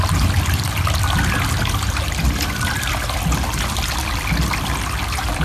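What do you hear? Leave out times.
Water trickling and splashing steadily down a driftwood waterfall feature into a small pond.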